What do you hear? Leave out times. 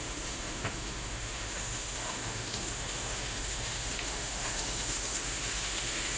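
Flour-coated chicken pieces deep-frying in hot oil in a pan: a steady crackling sizzle with small pops, getting gradually a little louder.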